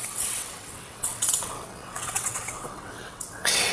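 Typing on a computer keyboard: a run of irregular key clicks as text is edited, with a short rush of noise near the end.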